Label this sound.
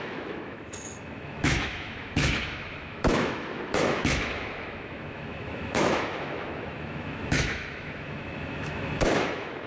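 fireworks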